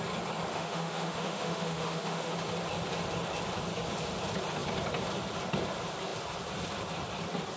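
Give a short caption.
Tractor engine running steadily as it powers a tractor-mounted sugarcane harvester cutting through standing cane.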